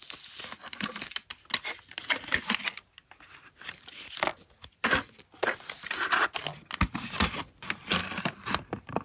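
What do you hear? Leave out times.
Packaging being torn open and crinkled by hand to unwrap a blind-box model truck: scratchy tearing and rustling in two busy spells.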